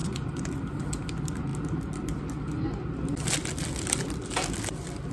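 A small knife cutting and prodding a soft pastry on a sheet of plastic wrap: light, irregular clicks and crinkles of the plastic.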